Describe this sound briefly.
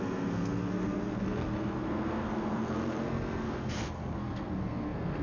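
Onboard sound of an SK Lite modified race car's engine running at racing speed, its pitch rising and falling over and over through the laps.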